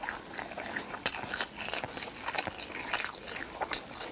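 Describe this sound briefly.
Chewing and biting through dry, crisp gamtae seaweed sheets: a dense run of crunches and crackles with louder crunches every so often.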